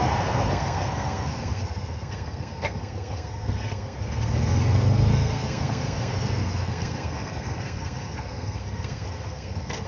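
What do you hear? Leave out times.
Tyre roar and engine of a Nissan truck heard from under its rear axle while driving.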